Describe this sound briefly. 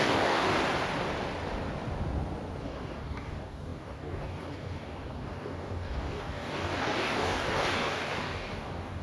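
Ocean surf.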